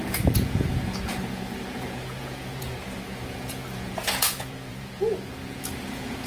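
Plastic clicks and rattles of an X-Shot Dino Attack foam-dart blaster being handled and readied, with a louder clack about four seconds in, over a steady fan hum.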